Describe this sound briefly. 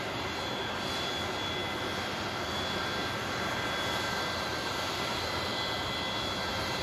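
Boeing 737-200's Pratt & Whitney JT8D turbofans running at idle as the jet taxis in: a steady rush of jet noise with several high-pitched whining tones over it.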